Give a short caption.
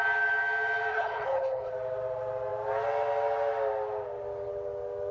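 Steam locomotive whistle sounding several notes together: one long blast that wavers slightly in pitch.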